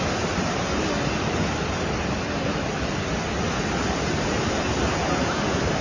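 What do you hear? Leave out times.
Muddy flash-flood water rushing in a steady, unbroken torrent, carrying mud and debris.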